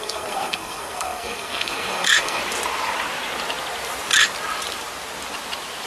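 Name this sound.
bird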